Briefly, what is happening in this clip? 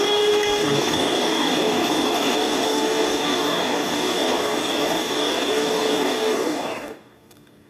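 DeLonghi Magnifica super-automatic espresso machine starting a short coffee.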